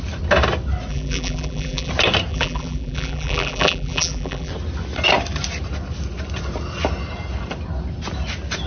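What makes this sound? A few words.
metal clinking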